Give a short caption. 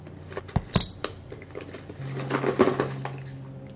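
Small hard parts and hand tools being picked up and set down on a workbench mat: scattered clicks and clinks, a few ringing briefly, as an RC speed controller with its wires is handled.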